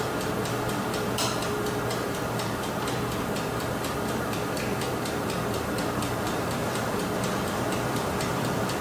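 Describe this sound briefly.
Eastwood powder coating oven running: its mechanical timer ticks steadily and rapidly over a low hum.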